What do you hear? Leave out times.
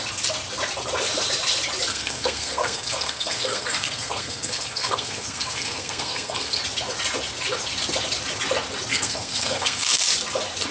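Close-up wet eating sounds: a person chewing rice and fried fish with lip smacks and small clicks of the mouth.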